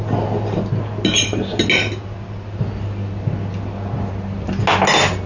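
Metal fork clinking against a ceramic plate and bowl as cooked rabbit meat is pulled off the bone: two sharp clinks about a second in, then a louder clatter near the end.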